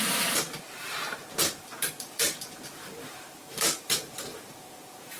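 A LEGO electric motor drives a Reuleaux-triangle mechanism with a steady whir that cuts off about half a second in. Then come five or six sharp, separate plastic clicks and knocks.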